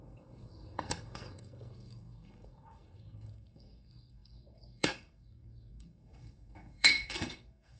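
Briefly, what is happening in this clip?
Ladle stirring mushrooms in a stainless steel pot, knocking against the pot a few times.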